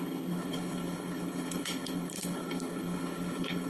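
Budgerigar preening, nibbling through its feathers with its beak: a few small sharp clicks, the loudest about two seconds in and a quick cluster just after, over a steady low hum.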